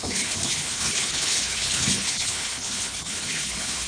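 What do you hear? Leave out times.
Water spraying from a handheld shower head onto a dog's coat in a shower stall, a steady rush of water.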